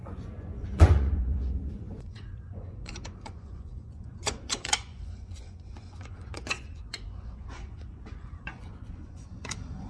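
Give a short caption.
Metal parts and hand tools clinking and clanking irregularly while working under a vehicle.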